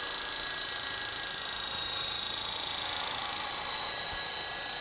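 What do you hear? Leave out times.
Electric Belt CP collective-pitch RC helicopter hovering low, with a steady high-pitched whine from its motor and rotors.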